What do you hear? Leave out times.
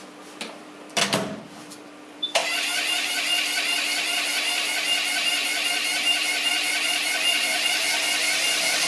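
Laboratory sample-preparation machinery running. A steady machine hum with several fixed pitches gives way to a run of short whirs that rise and fall in pitch.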